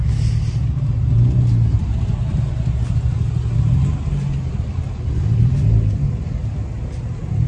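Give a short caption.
Car engine running, its pitch rising and falling a few times.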